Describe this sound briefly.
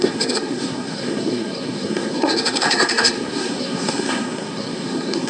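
A scratch-off lottery ticket being scratched, faintly.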